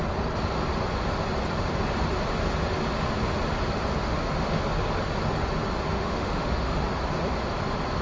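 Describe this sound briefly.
Boeing 737-800 flight-deck noise in flight: a steady, even rush of airflow and engine sound with a faint steady high whine.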